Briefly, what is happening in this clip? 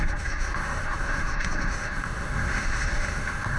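Dynastar Speed Cross Pro skis running down a packed piste: a continuous rushing, scraping hiss of the skis on the snow that swells and fades with the turns, with wind rumbling on the action camera's microphone.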